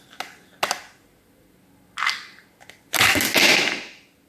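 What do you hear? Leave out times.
Clear plastic fan parts handled and knocked against a plastic toy hand fan.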